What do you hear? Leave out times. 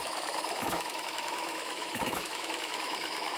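Microcosm M90 model hit-and-miss engine starting up and running.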